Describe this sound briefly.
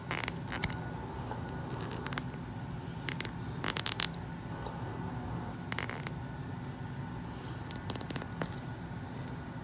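Scattered small plastic clicks and scratches as fingers handle a mini doll and work its tiny plastic shoes onto its feet.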